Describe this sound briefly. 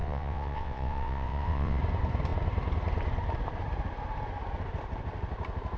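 Dirt bike engine running on a rough dirt track, its note rising and falling with the throttle over a low rumble.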